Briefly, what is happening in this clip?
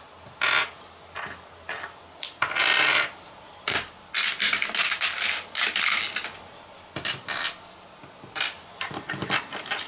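K'nex plastic rods and connectors clicking as they are snapped together, handled and set down on a wooden tabletop: scattered sharp clicks and taps.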